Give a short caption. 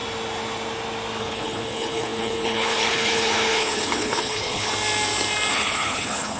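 HK450 electric RC helicopter in flight: the steady whine of its electric motor and rotor blades.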